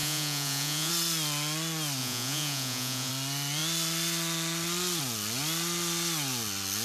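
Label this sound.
chainsaw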